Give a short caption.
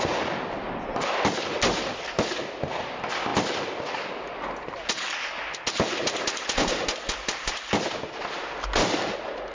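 Gunfire from several guns on a range firing line.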